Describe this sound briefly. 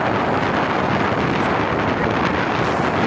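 Strong wind buffeting the microphone on a moving motorcycle, a steady loud rush that covers the engine and road noise.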